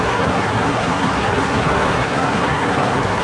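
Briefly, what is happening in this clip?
Outdoor street ambience with a steady traffic hum and faint voices.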